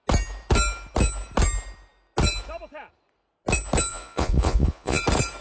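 Rapid pistol fire from several shooters at once: about a dozen sharp gunshots in quick, uneven succession, with a short break about three seconds in. Many shots leave a ringing tone behind them.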